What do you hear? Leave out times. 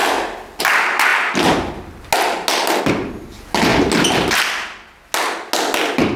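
Group body percussion: hand claps and foot stamps on a hard floor, played in short rhythmic phrases with brief gaps between them. Each strike rings on in a hard-walled room.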